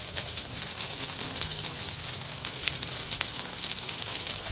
Water spray gun 1
Water gun garden hose
field-recording, garden, hose, spray, water